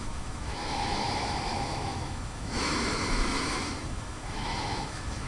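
A man's slow breaths through the nose, sniffing the aroma of a stout from the glass: two soft, drawn-out breaths, the first about half a second in and the second about two and a half seconds in.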